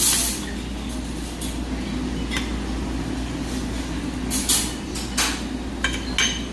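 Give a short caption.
Metal forks clinking and scraping on ceramic dinner plates while eating, a handful of short sharp clinks.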